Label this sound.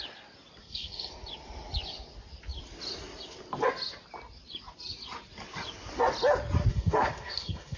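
dog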